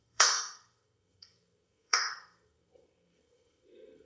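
Two sharp clinks of small metal fittings knocking together as they are handled, about a second and a half apart, with a faint tick between.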